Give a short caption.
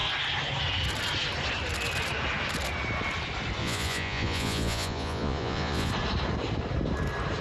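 Blackburn Buccaneer's twin Rolls-Royce Spey turbofans running as the jet moves along the airfield.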